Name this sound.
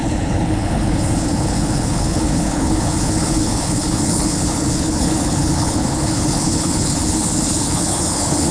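spray gun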